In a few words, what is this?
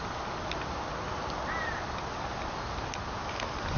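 outdoor ambience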